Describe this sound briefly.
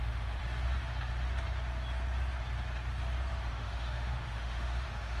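Farm tractor's engine running steadily at a distance as it ploughs, a constant low hum.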